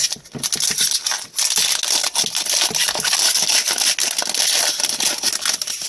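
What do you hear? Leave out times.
A trading-card pack wrapper being torn open and crinkled by gloved hands.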